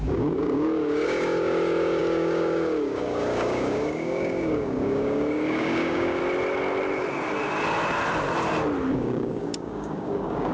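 Audi S7's 4.0-litre twin-turbo V8 through an AWE Touring catback exhaust, driven hard as the car accelerates past. The engine note climbs and drops in pitch several times, rises steadily for a few seconds, then falls away near the end.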